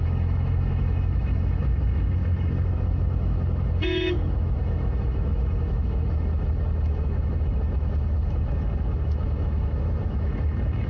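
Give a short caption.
Car engine running as heard from inside the cabin while driving.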